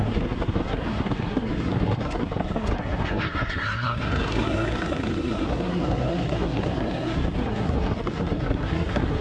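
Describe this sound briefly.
A 390 cc go-kart engine running hard onboard.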